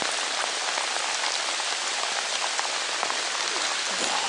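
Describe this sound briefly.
Steady rain falling.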